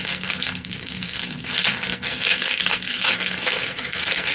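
A small packet's wrapping crinkling and crackling as it is handled and opened, with a couple of sharper crackles partway through.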